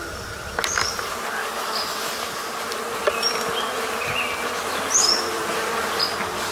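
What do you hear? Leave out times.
Bees buzzing steadily among garden flowers.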